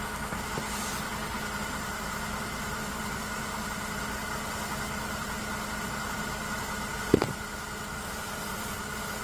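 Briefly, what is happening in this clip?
Mercedes-Benz M272 V6 engine idling steadily, heard from underneath the car by the accessory belt and pulleys, with a steady high tone running through the idle.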